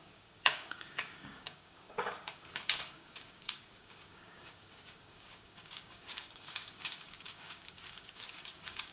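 Scattered light metallic clicks and taps as a quarter-inch spanner works a small nut loose on a keyboard's controller board, the sharpest click about half a second in; fainter ticks follow near the end as fingers handle the nut and grounding strap.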